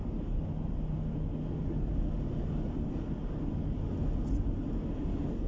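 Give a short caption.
Car cabin noise while driving steadily on an asphalt road: low tyre and road rumble with a steady engine hum that holds for long stretches.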